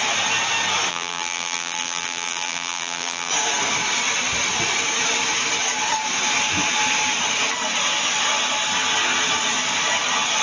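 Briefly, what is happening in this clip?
Sawmill band saw running steadily and cutting lengthwise through a sengon log, a loud, even hiss of blade through wood.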